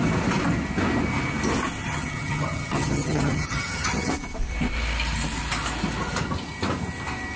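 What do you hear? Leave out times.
Automatic cup-mask production line running.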